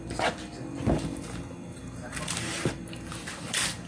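Close-up eating sounds: a plastic fork scraping and tapping against a disposable plate of rice and beans, with chewing. There are a few sharp clicks and smacks, the loudest just over a second in and another near the end.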